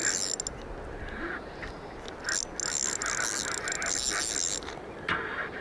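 Samolla 6000 baitrunner spinning reel being cranked in two spells, its gears whirring with a fine clicking, as the rig is wound up toward the rod tip before a cast. A single sharp click comes near the end.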